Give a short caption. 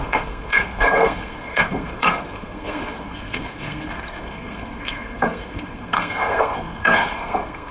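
Wooden spatula stirring chicken and vegetables in a nonstick kadai, scraping and knocking against the pan.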